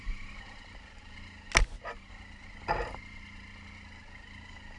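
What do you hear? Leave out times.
Triumph Tiger 800 XC's three-cylinder engine running at low revs while the motorcycle picks its way along a rough sandy track, with occasional sharp knocks and clatters from the bike over the rough ground.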